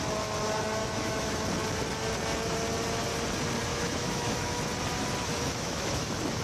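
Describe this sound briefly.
Vintage sports car's engine under hard acceleration on a race track, heard from the driver's seat.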